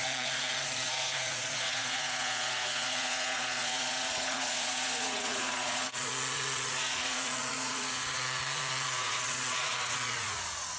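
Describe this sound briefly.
A power tool for yard work running at a steady high speed.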